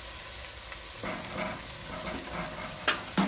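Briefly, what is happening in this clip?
Chopped onions and the white part of green onions sizzling as they are sautéed in butter and oil in a pan, stirred with a utensil that clacks and scrapes now and then.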